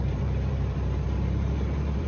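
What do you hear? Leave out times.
John Deere tractor engine running steadily while it pulls and runs a feed wagon that is unloading feed from its side chute. The engine and machinery sound changes abruptly a few times.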